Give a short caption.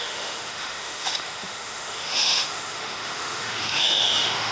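Outdoor background noise with road traffic.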